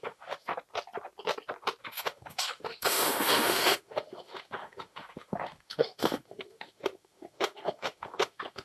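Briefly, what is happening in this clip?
Close-up eating sounds: crisp, crackling crunches of napa cabbage kimchi being chewed.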